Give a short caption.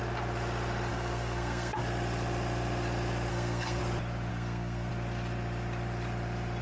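Drilling rig's engine running steadily, with a few sharp metallic clicks or knocks.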